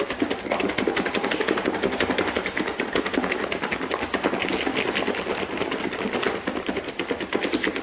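Salad being shaken hard in a black plastic takeout bowl with a clear plastic lid: a fast, continuous rattle of lettuce and toppings against the container, mixing in the dressing.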